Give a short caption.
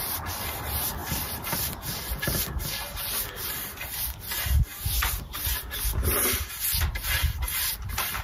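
A paintbrush brushing raw linseed oil onto pallet wood boards: repeated scratchy rubbing strokes of the bristles along the wood.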